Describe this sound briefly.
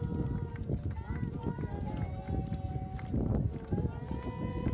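Several people's raised voices calling out and exclaiming over one another in drawn-out cries, over a heavy low rumble with frequent knocks.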